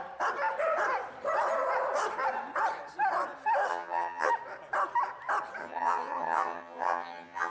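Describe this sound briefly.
A kuvasz barking loudly and rapidly without pause, as a helper provokes it in a breed-survey temperament test of its aggression and how fast it calms.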